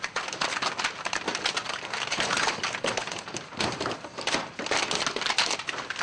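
Hooves clattering as zebu cattle jump down from a livestock truck onto a ramp: a dense, irregular run of knocks and scrapes.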